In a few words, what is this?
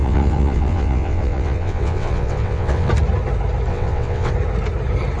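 tractor engine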